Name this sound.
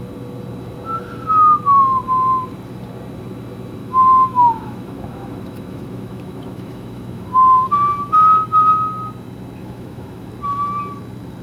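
whistling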